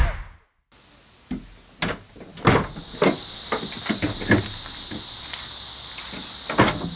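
A few sharp knocks and clicks around the van's open rear doors, the loudest about two and a half seconds in, over a steady high hiss that sets in about three seconds in. At the very start a brief low wind rumble cuts off.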